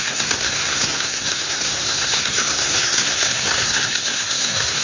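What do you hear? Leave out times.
Small DC electric motor running fast through its reduction gearbox and gear train, the gear teeth making a steady, dense whirring clatter as they turn a paper pinwheel.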